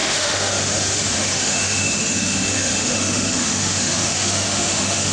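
Automatic rolling-drum bottle washing machine running: a steady mechanical hum under an even hiss, with a faint high whine joining about one and a half seconds in.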